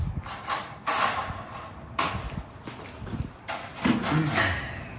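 Handling noises as a puppy is lifted from a wire crate and carried to a chair: scattered knocks, scuffs and rustles, the sharpest knock about two seconds in.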